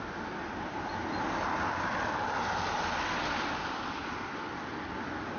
Soundscapes > Urban
A car driving by in Hervanta, Tampere. Some wind may be heard in the background. The sound was recorded using a Samsung Galaxy A25 phone
Car, field-recording, Drive-by